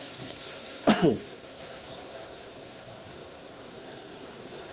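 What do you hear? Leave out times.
Pork pieces sizzling in a hot wok as soy sauce is poured over them.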